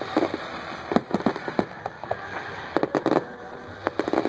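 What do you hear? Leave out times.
Aerial fireworks going off: an irregular run of sharp bangs and pops from bursting shells.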